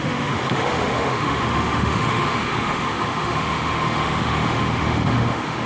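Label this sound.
airplane engine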